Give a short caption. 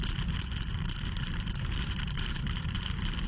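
Ultralight aircraft's engine and propeller running steadily at high power through takeoff and climb-out, heard loud from inside the cockpit.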